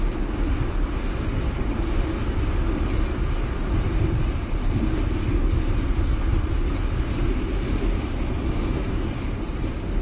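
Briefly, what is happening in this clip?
Steady rumble and road noise of a moving vehicle.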